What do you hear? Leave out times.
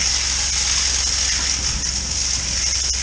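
High-pressure drain-jetting nozzle spraying water up a manhole shaft: a loud, steady hiss of the jet, with a steady low hum underneath.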